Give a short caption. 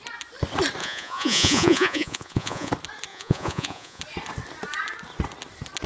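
A child bouncing on a garden trampoline.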